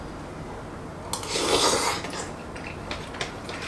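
A person eating rice stew with a spoon from a small bowl. About a second in there is a short noisy scrape-like sound lasting under a second, followed by a few faint small clicks.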